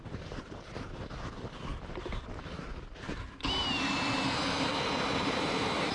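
A power ice auger drilling through the ice: it starts suddenly about three seconds in with a steady, loud whining run of about three seconds and cuts off abruptly. Before it, quieter shuffling and knocks of movement on the ice.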